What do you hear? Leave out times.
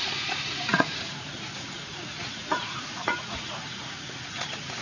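Pork belly frying in hot oil in an aluminium pot.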